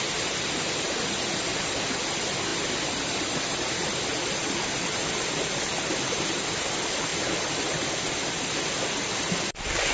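Small rocky forest stream flowing steadily over stones, a constant even rush of water. Near the end the sound drops out for an instant and returns with a sudden low thump, the loudest moment, before the water noise settles again.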